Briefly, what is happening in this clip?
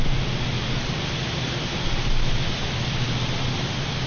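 Wind buffeting the camera microphone: a low, uneven rumble that swells and fades in gusts over a steady outdoor hiss.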